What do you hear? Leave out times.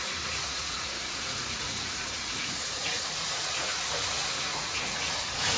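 Water spraying steadily from a handheld shower head onto a cat's wet fur in a bathtub, a constant hiss that drops out briefly a few times.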